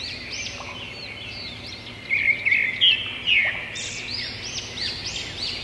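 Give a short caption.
Small birds chirping and twittering continuously.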